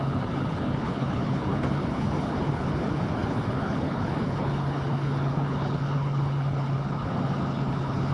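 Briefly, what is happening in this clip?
BMW S1000XR's inline-four engine running at a steady road speed, its note holding even and shifting slightly a few times, under steady wind and road noise.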